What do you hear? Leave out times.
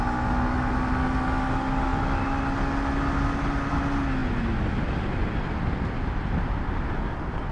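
Yamaha MT-15's 155 cc single-cylinder engine through its stock exhaust, heard from the rider's seat over wind rush while accelerating.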